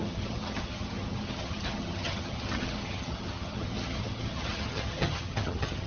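A continuous band sealer runs with a steady electric hum while plastic coffee sachets are fed through it, their packets rustling and clicking lightly. The hum thins out about three and a half seconds in, and a single loud thump comes near the end, followed by a few lighter knocks.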